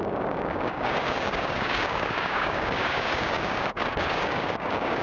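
Wind buffeting the microphone: a loud, steady rush that gets stronger and brighter about a second in, with a brief break near the middle.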